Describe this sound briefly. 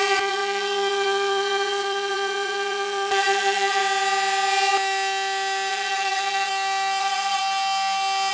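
Ryobi rotary cutter running with a steady high-pitched whine as its bit cuts a round hole through a plastic trash-bin lid.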